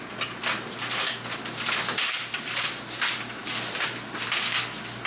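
A hinged pegboard display case being unlatched and swung open, its hanging jewelry and metal pegboard hooks jangling in a string of sharp clicks and rattles.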